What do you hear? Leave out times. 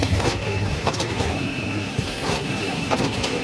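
Coffee capsule filling and sealing machine running, with a busy, irregular clatter of clicks and knocks from its moving parts.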